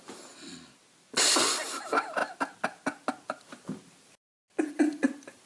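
A person bursting into laughter: a loud snorting burst about a second in, then a run of short rapid laughs. The laughter breaks off in a brief dead silence and starts again near the end.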